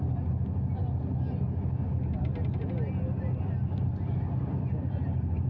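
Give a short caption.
Steady low drone inside a moving road vehicle's cabin, engine and road noise at cruising speed, with indistinct voices talking now and then over it.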